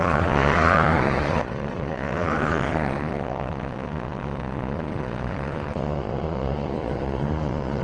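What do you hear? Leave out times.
Motorway traffic passing close by: vehicles sweep past one after another in slow rising and falling whooshes over a steady road rumble. The sound changes abruptly several times.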